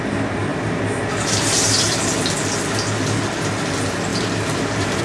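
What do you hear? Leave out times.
Hot oil in a kadai sizzling as a soft soybean cutlet is laid in to shallow-fry.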